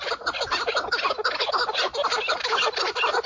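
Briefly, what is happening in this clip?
Chukar partridge calling.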